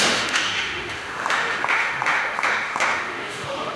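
Sports-hall background: faint voices with a handful of short, sharp knocks and taps scattered through it.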